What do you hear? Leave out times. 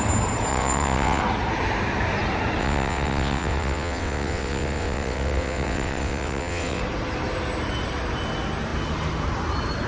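Steady outdoor street noise with road traffic running throughout, no single event standing out.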